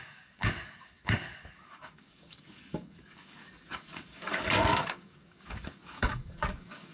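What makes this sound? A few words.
chopping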